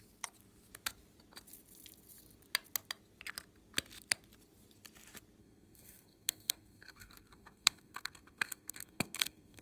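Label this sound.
plastic container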